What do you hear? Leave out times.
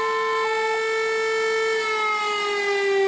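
A motor-driven warning siren holds one steady long tone, sounding the commemorative W-hour alarm.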